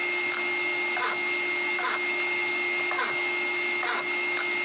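Kreg Foreman pocket-hole machine running steadily while drilling pocket holes into a Baltic birch board, with a short rasp repeating once or twice a second over a steady whine.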